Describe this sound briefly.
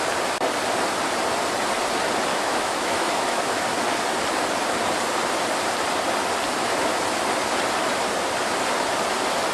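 Waterfall pouring into a pool: a steady, even rush of falling water that doesn't change.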